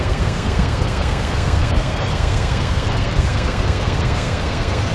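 Steady rushing outdoor noise with an uneven low rumble underneath.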